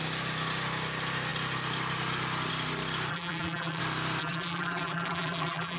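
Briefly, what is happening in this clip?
Small engine of a Jansen RD-500 tracked mini dumper running steadily while the fully loaded machine works on a steep slope.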